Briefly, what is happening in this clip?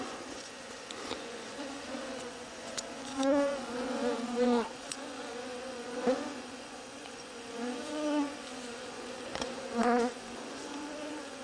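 Flying insects buzzing close to the microphone, a hum that swells, wavers in pitch and fades as they pass, several times over, with a few sharp clicks in between.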